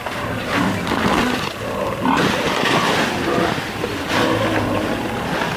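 Dry rice hulls rustling and hissing as they are poured from a sack and spread by hand into bamboo nest boxes, with scattered crackles and a fuller pour about halfway through.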